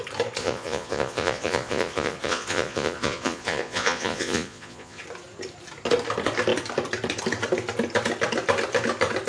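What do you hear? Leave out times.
Hand wire whisk beating runny chocolate cake batter in a bowl.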